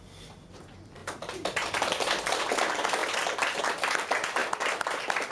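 Audience applauding, starting after about a second of quiet and quickly building to steady clapping.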